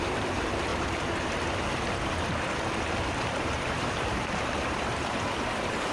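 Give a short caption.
Small mountain creek running over rocks and riffles.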